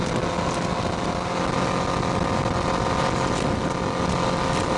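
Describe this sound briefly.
Honda CBR600F2 inline-four engine pulling up through the gears.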